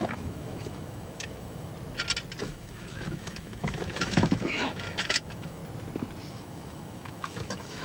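Scattered clicks and knocks of someone climbing into a pickup truck's cab and handling things inside, with a cluster of louder knocks about three and a half to four and a half seconds in.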